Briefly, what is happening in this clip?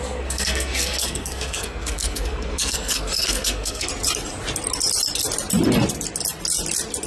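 Small metal objects clicking and jingling rapidly and irregularly as they are handled in the hands.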